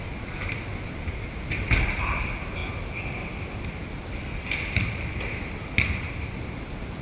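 A handful of sharp knocks scattered over a few seconds, from a football being kicked and striking the pitch boards, over the faint background noise of a large indoor sports hall.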